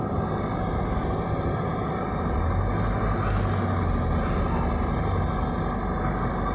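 Terex TLB 740S backhoe loader's diesel engine running steadily while the backhoe arm works, its note getting stronger for a few seconds midway, with a brief rush of noise about halfway through.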